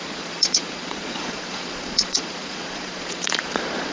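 Computer mouse clicking against near silence: two quick pairs of clicks, one just over half a second in and one just after two seconds, then a single faint click near the end.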